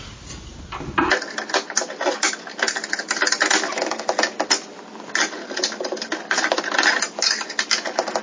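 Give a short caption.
A hand screwdriver turning screws into the bike's plastic cover.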